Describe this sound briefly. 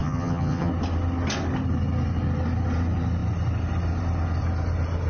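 Caterpillar hydraulic excavator's diesel engine running steadily under load while digging.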